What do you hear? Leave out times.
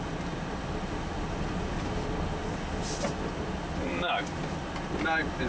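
Volvo FH lorry moving slowly along a rough farm track, heard from inside the cab.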